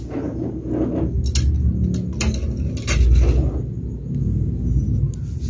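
Handling noise from a phone held close over a plate: a low, uneven rumble with a few sharp clicks and taps in the middle.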